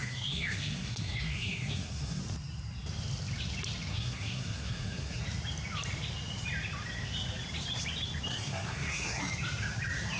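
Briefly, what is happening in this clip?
Many short chirping animal calls, scattered and overlapping, over a steady low background hum.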